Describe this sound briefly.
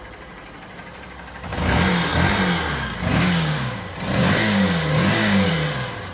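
Honda CB125F's 125 cc air-cooled single-cylinder four-stroke engine idling steadily.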